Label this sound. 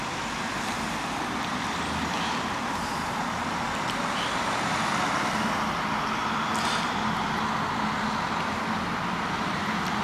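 traffic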